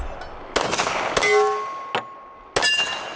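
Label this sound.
pistol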